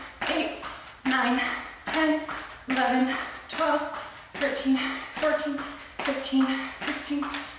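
Jumping jacks: sneakers landing on a gym floor mat in a steady rhythm, about one landing every three-quarters of a second. Each landing comes with a woman counting the rep aloud.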